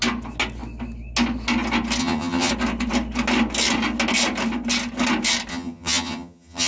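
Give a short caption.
Hand ratchet wrench tightening a bolt on a mower deck ring, its pawl clicking in fast runs.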